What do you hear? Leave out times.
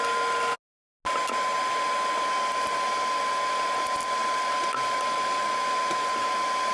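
Scattered small clicks and taps as the plastic housing and metal contacts of a water heater thermostat are handled and taken apart, over a steady mechanical whir with a faint high tone.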